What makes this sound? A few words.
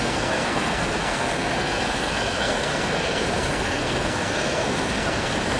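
freight train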